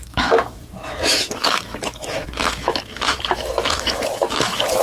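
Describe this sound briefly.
Close-miked eating of spicy bibim noodles with kimchi: noodles slurped in with chopsticks and steady wet, crunchy chewing, with a few louder slurps spread through.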